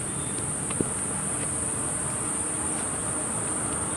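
Steady, high-pitched chorus of insects droning without a break, with a faint click about a second in.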